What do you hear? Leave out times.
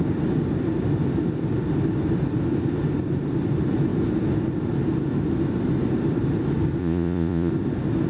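Steady cabin noise inside a Boeing 757-200 in flight, heard from a window seat behind the wing. It is a constant deep rumble from its Pratt & Whitney PW2037 turbofans and the airflow over the fuselage.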